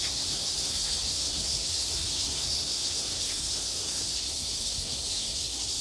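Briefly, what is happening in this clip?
A steady, high-pitched insect chorus.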